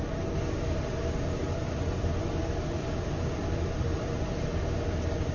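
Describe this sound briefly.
Steady whir of a fan in a food trailer kitchen, with a low hum.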